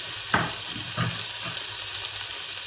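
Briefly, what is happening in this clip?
Sliced onions and diced carrots sizzling in olive oil in a stainless steel saucepan, a steady frying hiss of the vegetables gently browning. A few short knocks sound over it.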